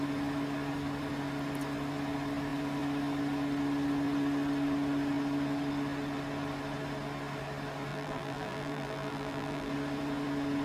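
Microwave oven running a heating cycle: a steady electrical hum with a fan whir underneath.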